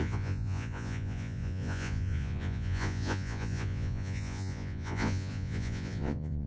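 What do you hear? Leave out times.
Paper and cardboard being handled: a lipstick sample card and packaging rustling and scraping against an orange cardboard box, with scattered light clicks and taps. A low steady hum sits underneath.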